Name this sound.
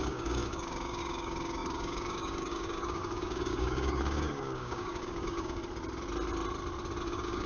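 motorcycle engine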